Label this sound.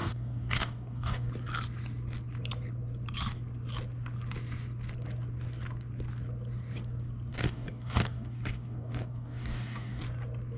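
pepper mill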